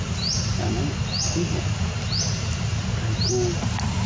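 A high call repeated about once a second, each note sliding up quickly and then holding level, from a bird or insect in the surroundings, over a steady low background rumble. A single sharp click about four seconds in.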